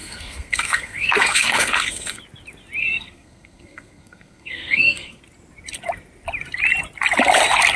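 Water splashing and dripping as a wet gill net is pulled out of a shallow pond by hand, in two bursts: one about a second in and another near the end.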